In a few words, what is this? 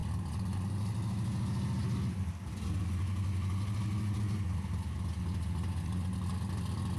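car engine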